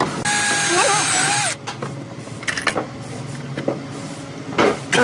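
Ozito 18V cordless drill-driver running in one steady whine for just over a second, driving into a pine bed rail. A few light clicks follow, and a short, louder noise comes near the end.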